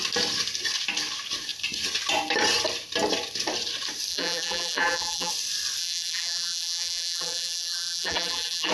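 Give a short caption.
A spoon scraping and knocking against a metal pan as a spiced mixture is stirred, with oil sizzling steadily underneath.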